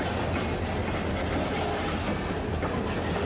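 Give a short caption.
Freight train tank cars and covered hopper cars rolling by, steel wheels clattering over the rail joints under a steady rumble.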